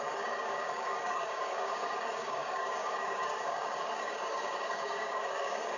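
A ride-on miniature railway train running along the track: a steady, even running noise with no breaks, and no deep bass.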